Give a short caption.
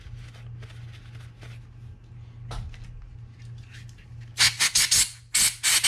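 A run of five or six short, loud hissing sprays from an aerosol can, with faint handling knocks of reel parts afterward, over a steady low hum.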